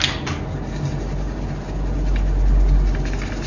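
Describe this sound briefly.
Small plastic bag crinkling and rustling as it is opened and handled.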